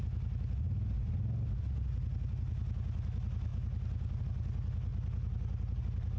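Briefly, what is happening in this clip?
CFMOTO ZFORCE 950 HO Sport side-by-side's V-twin engine running as the throttle opens and closes, its note rising and falling several times.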